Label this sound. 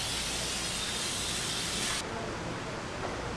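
market ambience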